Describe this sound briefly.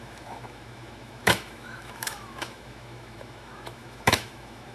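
Partly filled plastic water bottle flipped over and over, knocking down onto a hard floor.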